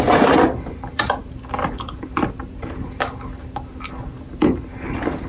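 Hard Milk-Bone Mini dog biscuits rattling and rustling in their box as a hand digs in, then a person crunching one between the teeth in several sharp cracks.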